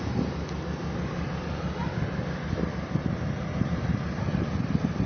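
Steady rumble of a passenger train in motion, heard from a coach window, with wind buffeting the microphone.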